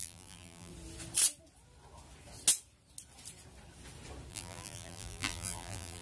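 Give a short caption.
Dry wooden sticks snapping as they are broken by hand for firewood: about nine sharp cracks at uneven intervals, with quieter rustling and scraping of twigs between.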